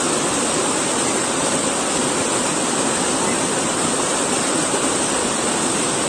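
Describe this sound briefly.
Steady rushing of stream water flowing over rocks.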